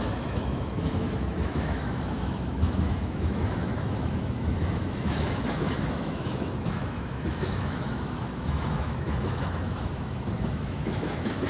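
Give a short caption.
Double-stack intermodal well cars rolling past close by: a steady rumble of steel wheels on rail, with scattered clanks and clicks as the wheels pass over the track.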